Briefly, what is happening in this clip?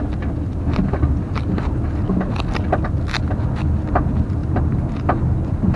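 Inside the cabin of a 2020 Toyota RAV4 XLE driving over a rough dirt trail: a steady low rumble of engine and tyres, with frequent irregular sharp clicks and knocks from the car jolting over the uneven ground.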